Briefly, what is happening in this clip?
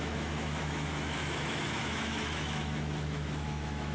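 KRD MCW 302 diesel railcar with its Cummins NT855-5R engine running at the platform.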